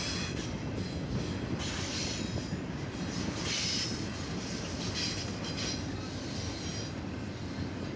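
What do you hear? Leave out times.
BNSF double-stack intermodal container train rolling past: a steady rumble and clatter of steel wheels on rail. Bursts of high-pitched wheel squeal come through at times.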